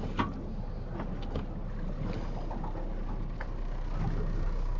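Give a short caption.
Steady low rumble on a boat at sea, with a few sharp knocks and clicks from a heavy spinning rod and reel being handled as a jig is dropped.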